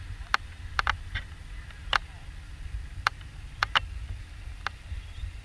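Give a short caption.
Low rumble of wind on the microphone aboard a kayak.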